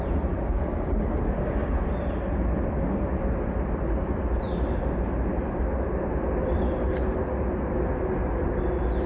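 Insects droning in one steady high-pitched tone over a low, even rumble, with a couple of faint clicks near the end.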